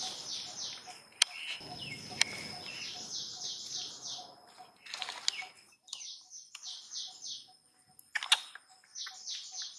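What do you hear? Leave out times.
A bird singing faintly.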